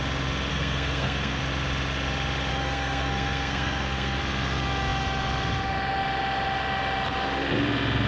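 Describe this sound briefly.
Diesel engine of a John Deere compact tractor with a front-end loader, running steadily as the tractor drives up to a tree stump.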